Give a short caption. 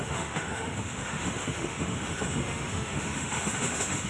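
A Pakistani passenger train coach running at speed, heard at its open door: a steady loud rumble of wheels on the track with rapid clicking and clattering over rail joints.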